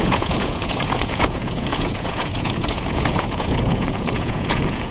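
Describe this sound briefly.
Mountain bike descending a rocky singletrack: continuous clatter and rattle of the bike and its tyres over stones and ruts, dense noise with many short knocks.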